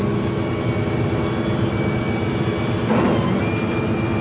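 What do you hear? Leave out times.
Flatbed tow truck running with a steady hum and whine while a car is loaded onto its bed.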